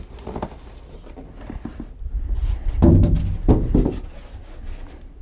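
Styrofoam packing insert being handled and lifted off a monitor: scattered light knocks and foam rubbing, with a louder, briefly pitched creak about two and a half seconds in.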